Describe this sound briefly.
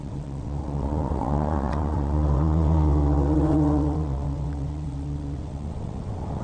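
The electric motors and propellers of an FPV multirotor drone whine, their pitch sliding up and down as the throttle changes.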